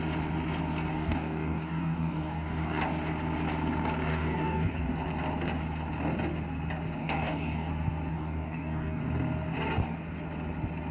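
Kubota excavator's diesel engine running steadily while brush is cut and broken, with scattered sharp cracks of snapping wood. The loudest snap comes about nine and a half seconds in.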